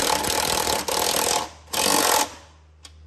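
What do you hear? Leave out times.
Impact gun with a 15 mm socket running down the new strut mounting nuts.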